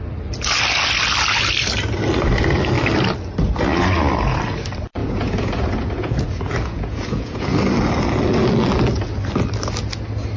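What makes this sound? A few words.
scraper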